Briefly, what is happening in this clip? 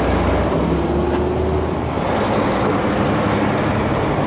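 Heavy tractor-trailers hauling E5 series Shinkansen cars driving past one after another, with other traffic: diesel engines running with a low throb that comes and goes, over steady tyre and road noise.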